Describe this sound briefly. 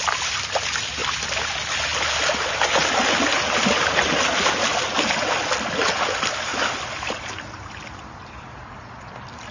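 Golden retriever wading and splashing through shallow water.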